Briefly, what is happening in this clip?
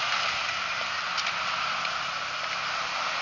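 Steady roadside outdoor hiss from traffic on a tree-lined street.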